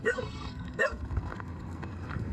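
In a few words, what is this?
dog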